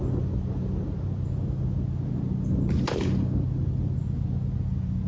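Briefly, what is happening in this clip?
A 455-grain broadhead arrow striking 3/4-inch plywood in front of a block target.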